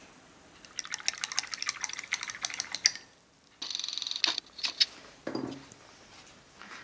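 Paintbrush being swished in a glass of rinse water, clicking and rattling quickly against the glass in two runs with a brief pause between them, followed by a few sharp taps and a soft knock about five and a half seconds in.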